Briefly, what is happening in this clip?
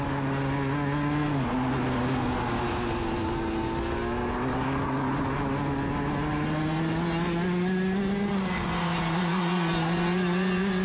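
Rotax DD2 kart's 125cc two-stroke engine at race pace, heard from on board. Its pitch climbs steadily along each straight and drops sharply when the driver lifts for a corner, several times over.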